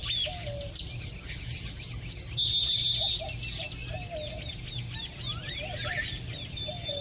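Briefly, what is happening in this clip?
Several songbirds singing together in a morning chorus: overlapping chirps, whistles and trills, with one short trilled phrase coming back several times.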